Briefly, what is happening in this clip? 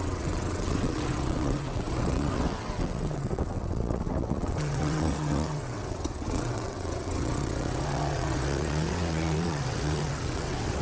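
Trail motorcycle engine running under way, its revs repeatedly rising and falling as the rider works the throttle.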